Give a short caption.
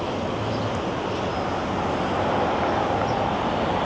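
Downtown street traffic: a steady hum of cars passing.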